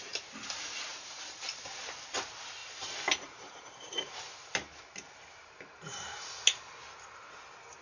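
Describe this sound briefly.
Irregular clinks and clatters of small metal hand tools, a utility knife blade and long-nose pliers, being picked up, handled and set against a metal workbench and a steel seal housing.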